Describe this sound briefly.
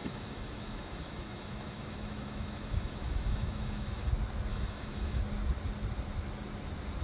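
Steady high-pitched insect chorus holding one unbroken note.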